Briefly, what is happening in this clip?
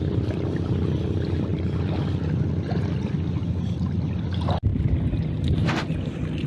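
Shallow water splashing and trickling around a wader's legs and hands, over a steady low rumble.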